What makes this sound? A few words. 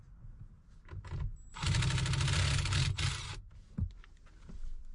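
impact driver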